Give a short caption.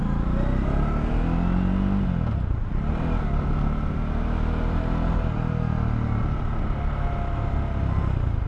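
Bajaj Dominar 400 single-cylinder engine running at road speed, with wind noise on the microphone.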